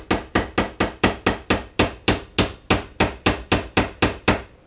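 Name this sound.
hammer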